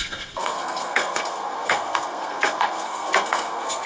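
Table tennis ball clicking on the table and paddles: sharp ticks in quick pairs, about one pair every 0.7 s, starting about half a second in.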